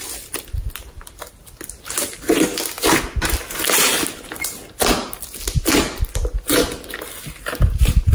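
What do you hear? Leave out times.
Hands squeezing, stretching and pressing a thick, beaded pink slime, making irregular crackles and pops as it folds and traps air.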